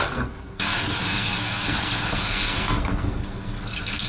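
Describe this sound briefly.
Water running hard from a tap or spray hose with a steady hiss and splashing as blue printing ink is washed off.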